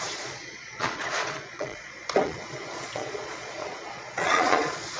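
Metal spatula lightly scraping and tapping a ghee-brushed paratha on an iron tawa, a few short strokes over a faint frying hiss. A brief voice-like sound near the end.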